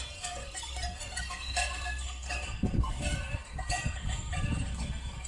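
Cowbells on grazing cattle clanking irregularly, a scatter of short ringing tones, over a steady low rumble that grows louder about halfway through.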